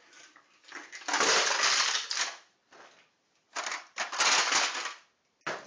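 Aluminium beer cans crushing and crumpling as the hinged wooden ends of a homemade lever can crusher fold them in: two long bouts of crushing about a second and a half each, then a short noise near the end.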